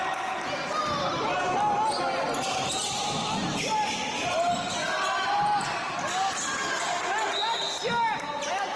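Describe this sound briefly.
Basketball shoes squeaking on a sports-hall floor in many short, rising-and-falling chirps as players run and cut, with a ball bouncing and voices calling out.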